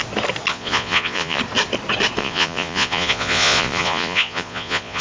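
Close-up, wet chewing of a large, tough mouthful, with quick irregular smacks and clicks. A brief rushing noise comes about two-thirds of the way in.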